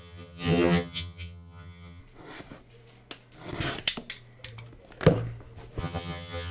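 A cardboard shipping box being opened and unpacked, with cardboard and packing peanuts rubbing and scraping in several short bursts. A steady low hum runs underneath.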